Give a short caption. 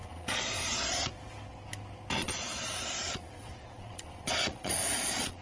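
Oxy-fuel gas torch hissing as its flame is played on a truck wheel hub. The hiss swells loud and falls back again and again, with a few sharp clicks in between.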